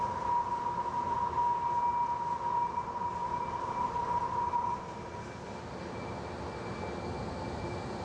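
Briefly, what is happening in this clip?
A 100 mm drill cutting carbon steel on a DMG MORI NHX 10000 horizontal machining centre: a steady, high-pitched cutting whine over the hiss of spraying coolant.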